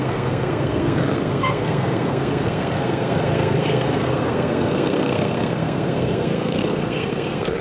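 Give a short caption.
Steady low rumble of a large vehicle engine running.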